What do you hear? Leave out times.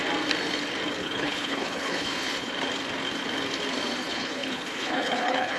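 Electric bicycle under way: the Byqee V21 conversion kit's motor gives a steady whine that shifts in pitch a couple of times, over a hiss of wind and tyre noise, with a few sharp clicks and rattles from the bike.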